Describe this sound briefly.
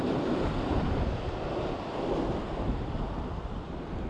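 Surf breaking and washing over shoreline rocks, a continuous loud rush of white water, with wind buffeting the microphone.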